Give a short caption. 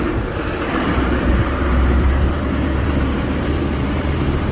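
Pickup truck driving off-road over a dirt track: steady engine running with tyre and wind noise.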